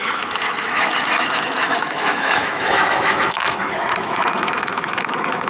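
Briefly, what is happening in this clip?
Screwdriver backing the top-cover retaining screws out of a plastic GM air cleaner housing.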